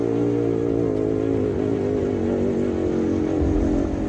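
Vehicle engine running steadily under load up a gravel track, its pitch wavering slightly with the throttle, over a low road and wind rumble.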